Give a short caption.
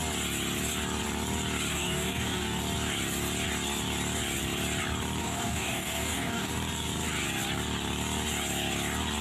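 Brush cutter's small engine running steadily while mowing tall grass, its pitch wavering slightly up and down as the blade swings through the grass.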